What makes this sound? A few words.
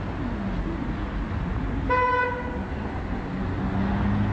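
vehicle horn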